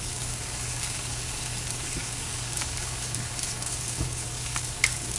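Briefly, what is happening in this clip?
Pork steak frying in a pan on an electric stove: a steady soft sizzle with scattered small crackles, over a low steady hum.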